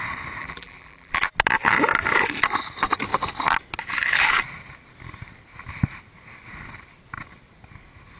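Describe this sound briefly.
A hooked fish being landed into a plastic kayak.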